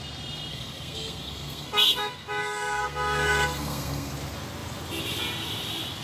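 Busy road traffic with a steady engine rumble and vehicle horns honking. The loudest horns come about one and a half seconds in and sound for nearly two seconds, with fainter honks a few seconds later.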